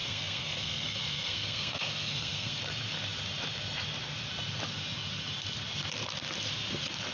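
Scissors snipping through a plastic courier bag in a few separate cuts, then a burst of plastic crinkling and rustling a little past halfway as a hand pulls the bag open and reaches inside.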